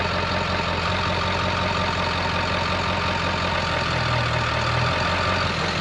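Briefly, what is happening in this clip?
A few scattered clicks and knocks.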